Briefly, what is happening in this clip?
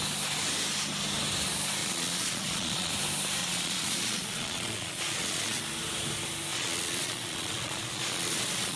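Hot-water extraction carpet cleaning machine running, a steady motor hum under the hiss of water spray and suction as the wand is drawn across the carpet.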